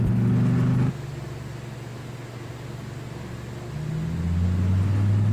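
Steady low hum of a motor vehicle engine running, loud for about the first second and then cut off abruptly to a quieter background. From about four seconds in, a lower engine drone grows steadily louder.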